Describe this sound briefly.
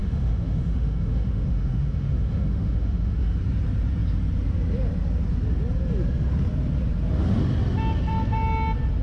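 Harley-Davidson motorcycle engines rumbling at low speed in a slow-moving group.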